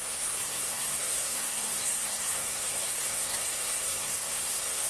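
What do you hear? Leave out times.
Chicken pieces sizzling steadily in oil and tomato-spice masala in a frying pan, with soy sauce and vinegar just added.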